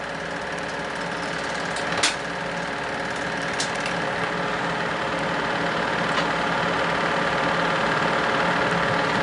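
Home-movie film projector running steadily, its mechanism giving an even mechanical rattle, with a couple of brief clicks in the first half.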